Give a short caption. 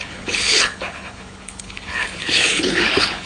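Gloved hands pulling and stretching a thick arm of a giant octopus.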